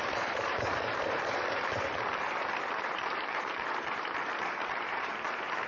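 Audience applauding, many hands clapping at once; the applause eases a little near the end.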